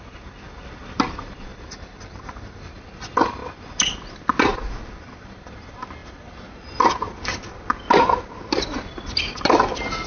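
Tennis ball struck by rackets and bouncing on a hard court during a rally, starting with a serve: a string of sharp, unevenly spaced pops, the loudest a little after seven and a half seconds in.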